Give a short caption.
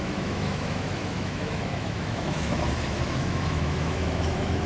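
Crab and egg poured into a wok of hot oil, starting to deep-fry over a steady low rumble of the fire and surroundings.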